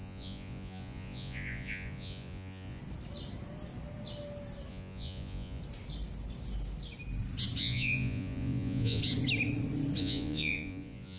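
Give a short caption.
Small birds chirping, many short repeated chirps, over a steady high-pitched hiss.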